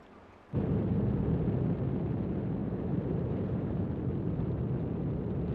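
Piston engines of four-engine propeller bombers in flight: a steady low engine drone that starts suddenly about half a second in.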